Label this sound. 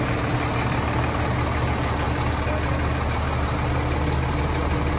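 truck engine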